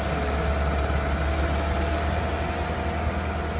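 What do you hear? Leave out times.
Skid steer loader's engine running steadily as the machine works.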